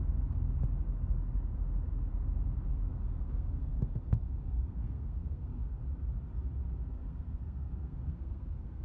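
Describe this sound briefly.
Car driving, heard from inside the cabin: a steady low rumble of engine and road, with a few sharp clicks or rattles.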